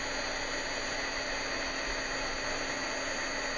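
Handheld craft heat gun blowing steadily with a faint steady whine, re-heating the coating on a chipboard brooch to liquefy it again for stamping.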